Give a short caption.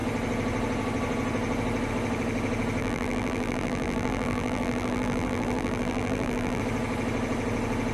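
ELGi reciprocating piston air compressor, driven by an electric motor, running steadily with an even mechanical drone.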